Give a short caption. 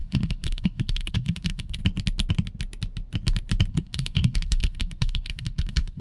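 Continuous fast typing on a stock Kit Adam R2 Lego-brick mechanical keyboard with sound dampening, S² linear switches and OEM-profile PBT keycaps: a steady stream of key presses and clacks.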